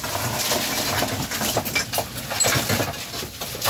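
Rummaging through a box of belongings: rustling with many light, irregular clicks and knocks as items such as DVD cases and cables are handled.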